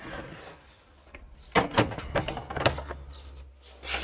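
A cluster of short knocks and clicks, with a short rustle near the end: objects being handled and set down while working on the fern.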